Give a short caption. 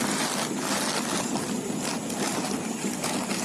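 Thin black plastic bag crinkling and rustling in irregular bursts as a hand rummages through it, the bag holding a catch of small fish.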